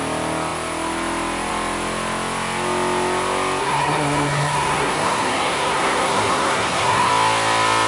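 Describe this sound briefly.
Small-bore, long-stroke, low-deck 440 Mopar big-block V8 running hard on an engine dynamometer. It grows steadily louder.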